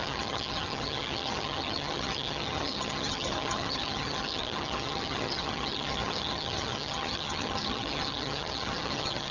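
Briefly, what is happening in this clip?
Honeybees buzzing at the hive entrance as foragers fly in and out, a steady hum, with small birds chirping repeatedly in the background.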